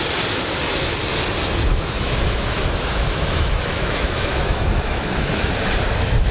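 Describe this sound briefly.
Airbus A400M Atlas flying low, its four TP400 turboprop engines with eight-bladed propellers running at a steady drone.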